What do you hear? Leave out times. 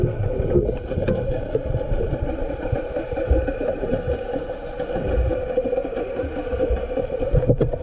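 Underwater sound picked up by a snorkeler's camera.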